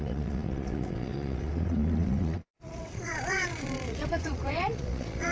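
Steady low rumble of a car heard from inside the cabin. About halfway through the sound cuts out for a moment, then voices come in over the car noise.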